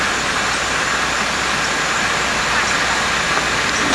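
Steady, faint background hiss with no distinct sound in it. Near the end it jumps suddenly to a louder hiss.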